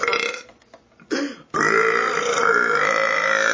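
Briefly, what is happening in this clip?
A man burping loudly, one burp after another.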